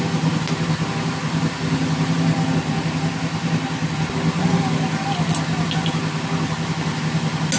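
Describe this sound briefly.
Scattered light clicks and taps of a spoon against small dessert cups and bowls, a dozen or so spread irregularly, over a steady low hum.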